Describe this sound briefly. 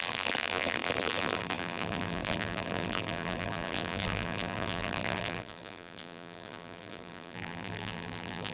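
Plastic bag of dry wide egg noodles crinkling as it is handled and shaken out.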